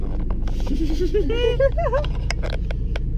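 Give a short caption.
Steady low rumble of a car with its engine idling, heard from inside the cabin.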